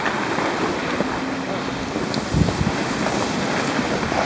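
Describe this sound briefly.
Steady rushing of wind over the camera microphone and the hiss of sliding on snow during a downhill run.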